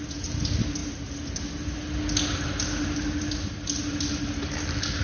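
Rain heard from inside behind glass, as irregular hissing surges over a steady low hum.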